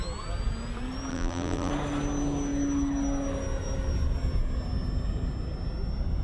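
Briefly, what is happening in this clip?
Radio-controlled model aeroplane's electric motor and propeller running up to full power for take-off.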